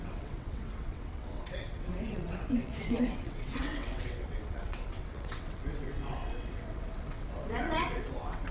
Dadu Station, 台中市大肚區 - In the station hall
In the station hall
Taichung City, Taiwan, 27 February 2017, 12:53